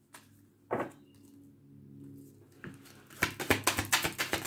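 Oracle cards being shuffled by hand: a single soft knock about a second in, then a quick run of papery card clicks over the last second and a half.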